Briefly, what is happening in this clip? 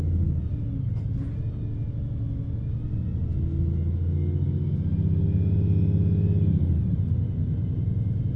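Diesel engine and Voith automatic gearbox of a VDL Citea LLE 120 city bus, heard on board while driving: the engine note climbs and drops back several times as the bus pulls away and shifts up.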